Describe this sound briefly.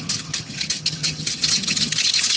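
Aerosol spray paint can hissing in repeated bursts of varying length, with small clicks and rattles among them.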